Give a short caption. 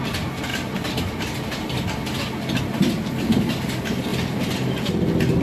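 Small rice milling machine running with a dense, rapid rattling clatter.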